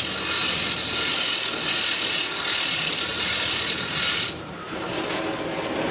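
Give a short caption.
Bench grinder wheel grinding the ends of a bundle of steel wire rods, a loud steady rasping hiss with sparks. It drops off briefly a few times as the bundle is eased off the wheel and pressed back on.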